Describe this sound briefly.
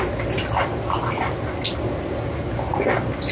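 Cherry tomatoes being bitten and chewed.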